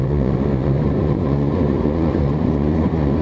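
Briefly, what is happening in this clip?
Snowmobile engine running steadily as the sled drives slowly across the snow and comes up close.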